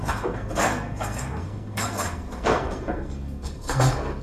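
A small spoon stirring dry seasoned breadcrumbs and grated Parmesan in a small glass bowl, scraping and clinking against the glass in a run of short strokes at an uneven pace.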